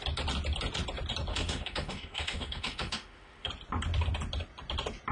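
Typing on a computer keyboard: a quick run of key clicks, a short break a little past halfway, then a second run ending in one sharper click.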